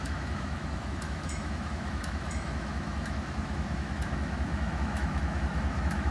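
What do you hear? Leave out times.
Union Pacific diesel freight locomotive sounding its multi-chime air horn for the crossing.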